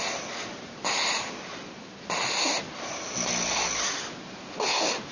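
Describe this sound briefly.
Sleep breathing and snoring.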